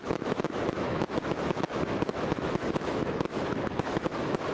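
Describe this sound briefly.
Three Röder Gold Monster firework batteries firing at once.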